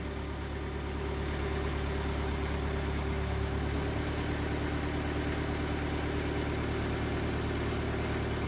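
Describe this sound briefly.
TimberKing 2000 band sawmill running at high throttle, a steady engine drone under a bright hiss as the saw head travels along an eastern red cedar log.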